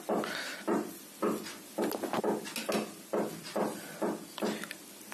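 Soldering work on a ceiling fan stator's lead-wire joint: a run of soft clicks and taps, about two or three a second, that die away near the end.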